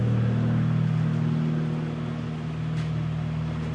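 Steady low mechanical hum made of several held tones, which shift slightly about a second in.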